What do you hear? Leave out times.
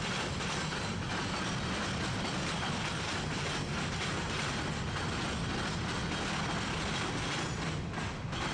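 Freight train's covered hopper cars rolling past on steel wheels.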